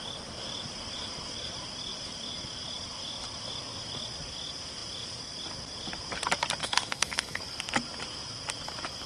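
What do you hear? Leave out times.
Insects chirping in the woods.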